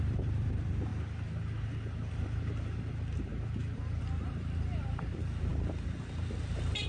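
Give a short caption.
Motorcycle being ridden along a street: a steady low rumble of engine and wind on the microphone.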